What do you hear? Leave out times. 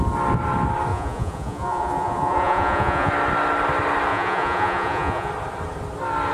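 Nathan Airchime P5 five-chime locomotive horn of the newer cast, blown in a long run of loud chord blasts.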